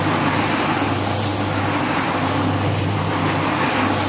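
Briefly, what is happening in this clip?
Single-disc rotary scrubber running with a steady low electric-motor hum while its spinning brush scrubs a wet, foam-soaked shag rug.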